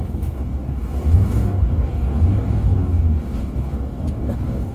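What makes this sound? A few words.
car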